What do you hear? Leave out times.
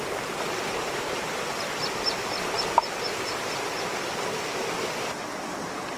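Steady rushing of water.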